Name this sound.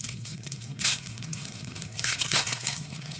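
card pack wrapper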